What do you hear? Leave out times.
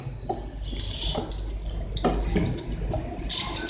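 Filled plastic milk bottles being handled, lifted and set down, with irregular knocks and short splashing, dripping water sounds.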